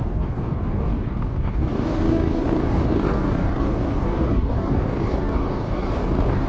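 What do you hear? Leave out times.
Minibike's small engine running steadily at speed, heard onboard, with heavy wind rumble on the microphone.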